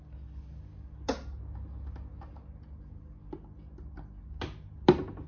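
Fidelity HF30 valve amplifier giving a steady low hum, with a series of sharp clicks and pops as an audio cable's plug is worked into its input socket. The loudest pop comes about five seconds in.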